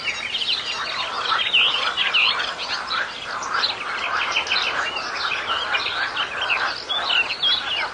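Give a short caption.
Many birds chirping in a dense, continuous chorus.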